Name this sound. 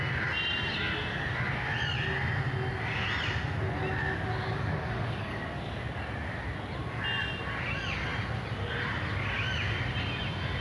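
crow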